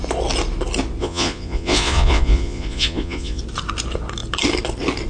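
Close-up crunching and chewing of regular potato chips, with crisp crunches every fraction of a second. The loudest crunch comes about three quarters of the way through.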